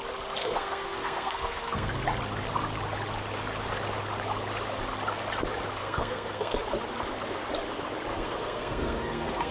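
Water running and trickling steadily along a narrow stone channel, with scattered small ticks and a sharp knock just before the end.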